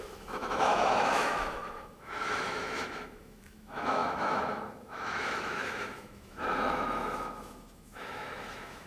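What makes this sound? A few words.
breathing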